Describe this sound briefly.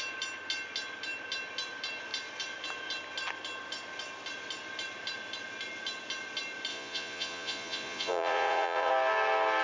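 Diesel locomotive air horn sounding a chord.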